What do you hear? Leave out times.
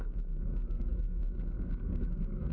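Wind rush and road rumble on a bicycle-mounted action camera while riding, steady throughout.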